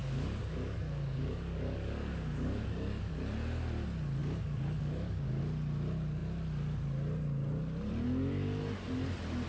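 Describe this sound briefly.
ATV engine revving up and down over and over as the quad ploughs through a deep mud hole, with bursts of quick throttle blips and a stretch of steady high revs, over the churn of muddy water around it.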